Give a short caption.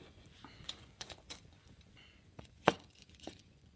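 Small handling sounds: light knocks and crinkling.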